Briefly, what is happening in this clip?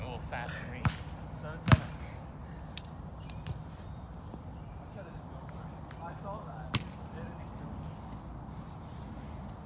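A volleyball being struck by players' hands and forearms during rallies: about eight sharp smacks, spaced irregularly, over a steady low background hum.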